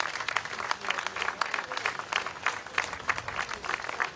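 Audience applauding, with many separate hand claps in an irregular patter.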